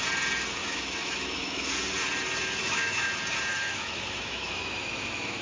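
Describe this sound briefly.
Table saw blade running and cutting a spinning teak post on a homemade table-saw lathe, the post turned by a cordless drill, a loud steady machine noise with a high whine.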